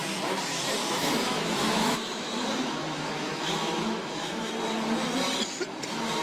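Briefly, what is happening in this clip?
Several large-scale RC cars' Zenoah petrol two-stroke engines running together in a race, each revving up and down so their pitches overlap and wander, echoing in a large hall.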